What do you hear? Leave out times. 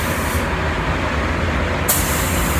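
Gravity-feed air spray gun hissing steadily as it sprays paint, over a steady low rumble. The hiss drops out briefly a few times, as the trigger is let off between passes.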